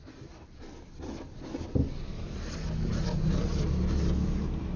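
A whiteboard being wiped clean by hand, with irregular rubbing strokes across the board. About two and a half seconds in, a steady low hum comes up and holds, louder than the wiping.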